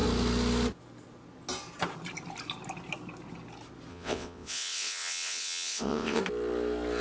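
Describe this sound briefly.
Home espresso machine at work.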